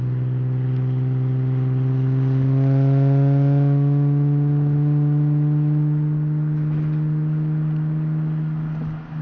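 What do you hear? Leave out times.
Ford FG Falcon XR6's 4.0-litre straight-six through an aftermarket exhaust, heard close to the tailpipe.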